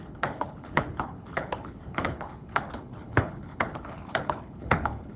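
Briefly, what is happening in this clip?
Table tennis backhand rally: the celluloid-type ball clicks off rubber-faced paddles and bounces on the table in a quick, steady rhythm of sharp ticks.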